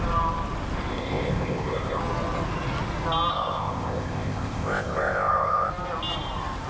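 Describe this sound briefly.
Busy street ambience: people talking nearby over a steady low rumble of road traffic.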